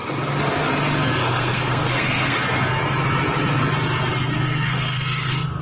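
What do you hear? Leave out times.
Motorcycle tricycle engine idling, a steady low hum under rough street noise.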